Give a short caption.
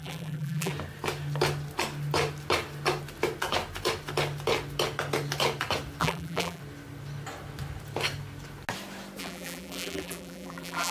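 A spoon stirring and beating cake batter in a plastic mixing bowl, clicking and scraping against the bowl in quick, regular strokes.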